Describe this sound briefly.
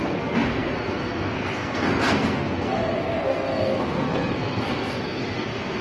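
R62A New York City subway train running on the rails.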